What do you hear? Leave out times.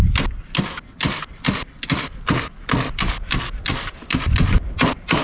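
Staple gun firing staples into tar paper along the eaves.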